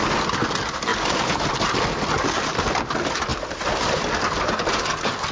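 Black plastic rubbish bags and loose rubbish rustling and crinkling as they are pulled about by hand, a steady crackling noise.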